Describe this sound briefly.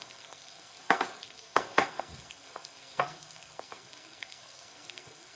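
Prawns, onions and tomatoes sizzling in hot oil in a nonstick wok, a steady frying hiss. Over it come irregular sharp knocks and scrapes of a wooden spoon against the pan, about fifteen in all.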